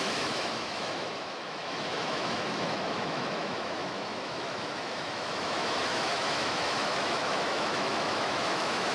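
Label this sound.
rocket engine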